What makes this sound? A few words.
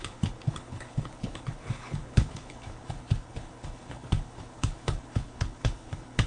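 clicks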